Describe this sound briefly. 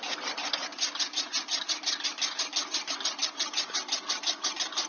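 Miniature chaff cutter chopping fresh grass, its flywheel blades driven by a small electric motor through a rubber belt: a fast, even chopping rhythm over the steady whir of the motor.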